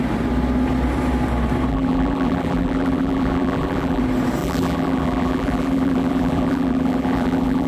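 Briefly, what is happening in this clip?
Subway train running.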